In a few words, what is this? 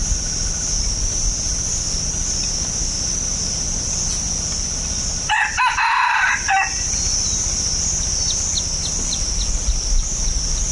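rooster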